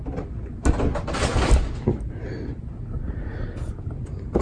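Cardboard advent calendar box being handled. There is a click about half a second in, then about a second of cardboard sliding and rubbing, then fainter rustling.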